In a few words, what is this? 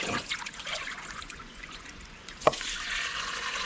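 water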